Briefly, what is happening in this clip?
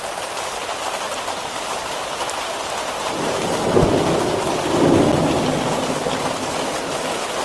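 Steady rain falling.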